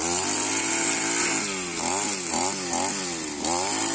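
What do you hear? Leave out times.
Petrol brush cutter engine revving up and down over and over as it cuts grass and weeds.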